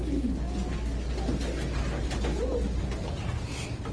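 Classroom bustle: an indistinct murmur of students' voices with shuffling and scattered small knocks, over a low steady hum. Bumps from the recording phone being handled come near the end.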